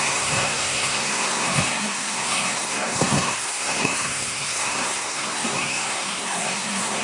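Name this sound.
belt sander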